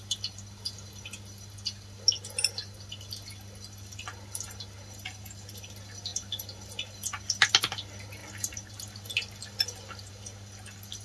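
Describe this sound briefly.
Cat eating dry kibble from a glass bowl: sparse, faint crunches and clicks, a few at a time, over a low steady hum.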